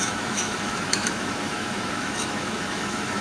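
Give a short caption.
Metal spoon stirring heating spiced milk in a stainless steel saucepan, with a few light clicks of the spoon against the pan over a steady background hum.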